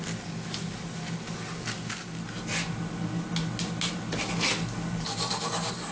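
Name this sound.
cloth rubbing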